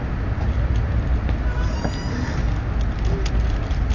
Ackerstraße, Mitte, Berlin, Deutschland - Ackerstraße, Berlin - at night, sticky tape flapping in the wind
Ackerstraße, Berlin - at night, sticky tape flapping in the wind. [I used an MD recorder with binaural microphones Soundman OKM II AVPOP A3]
Berlin, Germany, 13 January 2006